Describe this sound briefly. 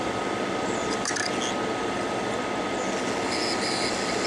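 Hot air rework station blowing a steady rush of air at a phone logic board.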